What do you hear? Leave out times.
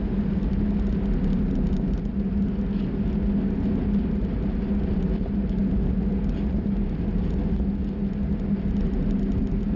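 Steady wind rush and road rumble on a bicycle-mounted camera riding in a pack of racing cyclists, with a steady low hum.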